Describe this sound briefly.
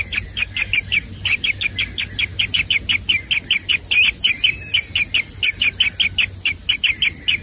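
Nestling begging calls.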